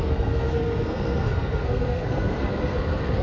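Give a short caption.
Interior running sound of a JR West 207 series commuter train car.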